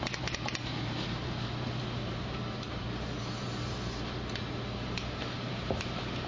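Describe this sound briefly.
Metal spoon stirring a thick wine-and-flour paste in a glass mug, clicking rapidly against the glass in two busy spells.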